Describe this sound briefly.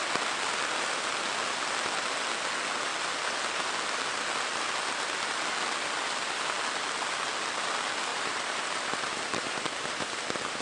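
Heavy rain falling steadily on dense foliage and a wet road: a loud, even hiss with many single drop hits through it.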